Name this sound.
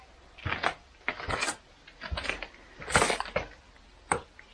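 knocks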